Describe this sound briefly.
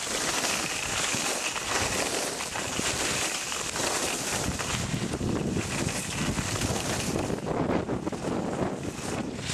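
Wind rushing over a helmet-mounted camera's microphone while skiing downhill, mixed with the hiss of skis scraping over packed snow.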